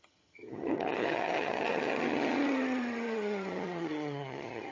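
Countertop blender starting up about half a second in and churning frozen banana chunks with water, then slowing down, its motor whine falling steadily in pitch and fading toward the end.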